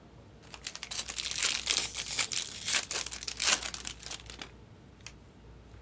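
Foil wrapper of a baseball card pack being torn open and crinkled by hand, a rustling crackle that starts about half a second in and stops about four and a half seconds in.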